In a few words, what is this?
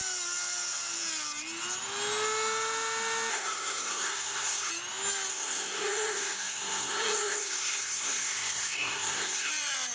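rotary tool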